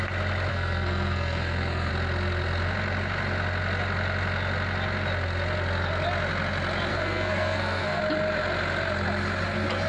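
Diesel engines of a Kato HD250 excavator and an Eicher tractor running steadily, with a deep, even hum. A steady whine grows stronger from about halfway through, as the excavator's hydraulics lift its boom and a bucket of soil.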